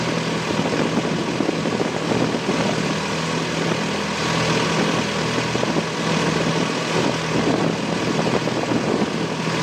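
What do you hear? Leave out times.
Fishing boat's engine running steadily, a constant drone with a low hum under a hiss of wind and sea.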